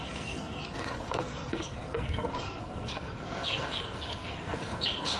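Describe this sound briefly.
Small birds chirping in short clusters of high calls, with a few sharp clicks and snaps scattered through.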